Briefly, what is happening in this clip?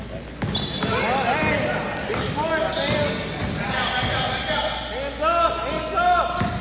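Indoor basketball game sounds in an echoing gym: indistinct voices of players and spectators calling out, with a basketball bouncing on the hardwood court now and then.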